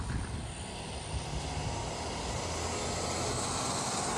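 A passing vehicle: its noise swells steadily and peaks near the end, over a low rumble.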